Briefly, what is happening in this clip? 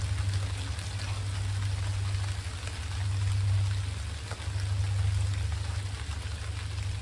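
Steady rain falling and pattering on surfaces.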